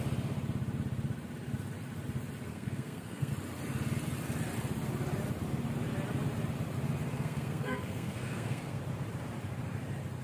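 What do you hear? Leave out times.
Honda Vario scooter's single-cylinder four-stroke engine running through a freshly fitted aftermarket standard-style muffler, idling with a few light throttle blips. The exhaust note is very smooth.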